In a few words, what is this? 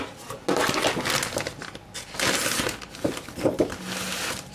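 paper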